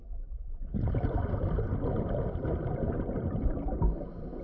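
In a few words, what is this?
bubbles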